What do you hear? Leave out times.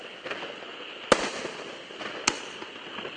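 A 16-shot firework cake firing.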